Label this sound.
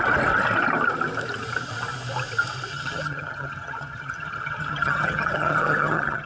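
bubbles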